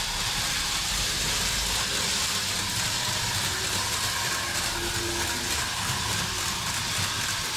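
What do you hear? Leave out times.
Märklin V 160 HO model locomotive and its coaches running on metal three-rail track.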